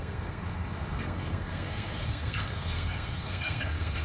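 Chopped onion and tomato masala sizzling on a large flat iron tawa as it is stirred, with a few light clicks. The steady hiss grows brighter about two seconds in.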